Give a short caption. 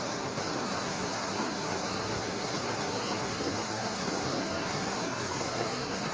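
Waterfall pouring, a steady unbroken rush of water.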